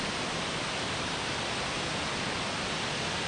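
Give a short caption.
Steady rush of a large waterfall in heavy flow, water pouring over rocks.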